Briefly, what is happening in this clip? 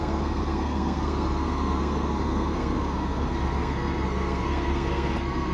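Massey Ferguson 385 tractor's four-cylinder diesel engine running steadily under heavy load as it hauls an overloaded sugarcane trolley, growing louder as it approaches.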